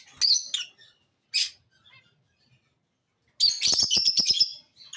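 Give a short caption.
Lutino peach-faced lovebirds chirping in short, high-pitched calls with brief pauses between them.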